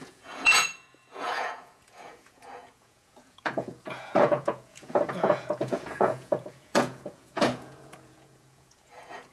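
Metal blocks and tooling clanking and scraping as they are shifted around on a shop press bed, with a few sharp metal knocks, about half a second in and twice near the end, and a busy stretch of clatter in the middle.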